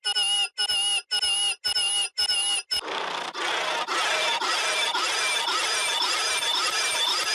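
Digitally pitch-shifted, layered audio effect: a high, squealing tone chopped into short repeated pulses about twice a second. About two and a half seconds in it gives way to a dense, shrill wash of many pitch-shifted copies stacked on top of each other.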